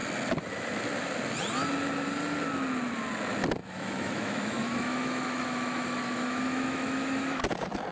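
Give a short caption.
Small electric motor of a WLtoys K989 RC car whining as it drives, its pitch rising and falling with speed, over a steady rush of drivetrain and tyre noise on concrete, picked up by a camera mounted on the car. The sound drops out briefly several times.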